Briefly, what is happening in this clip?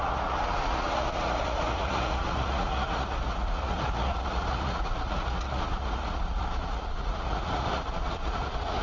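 Truck engine running steadily at idle.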